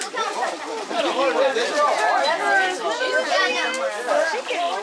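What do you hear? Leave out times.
A crowd of children chattering and shouting over one another.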